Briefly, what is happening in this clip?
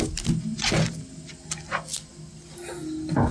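Scattered light clicks and taps of hard plastic as a Nutribullet Pro blender jug is handled and opened, its cutting head being unscrewed from the jug.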